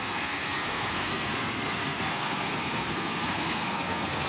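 River in heavy flood rushing past, a steady loud noise of fast water.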